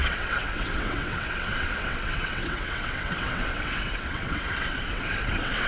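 Ambient sound of a kayak on the water: wind rumbling on the microphone over water noise, with a steady high-pitched hum.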